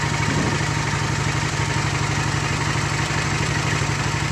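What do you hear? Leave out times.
A vehicle's engine idling steadily, heard close up.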